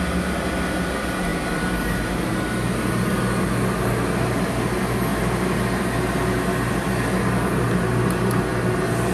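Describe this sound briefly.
A 4 kW conveyor UV curing machine running with its curing lamp lit: a steady hum of the lamp's cooling fans and power supply, with a low electrical drone.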